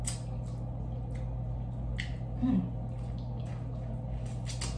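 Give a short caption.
Eating sounds from seasoned boiled shrimp held in the fingers: wet chewing and mouth clicks and the shell being pulled apart, scattered sharp clicks throughout.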